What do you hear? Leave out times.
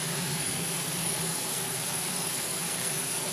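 F-22 Raptor's Pratt & Whitney F119 turbofan spooling up on start.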